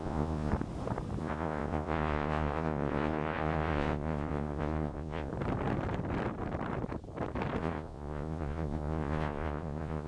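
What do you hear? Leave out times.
Wind buffeting the microphone: a loud, continuous rumble that rises and falls unevenly in gusts.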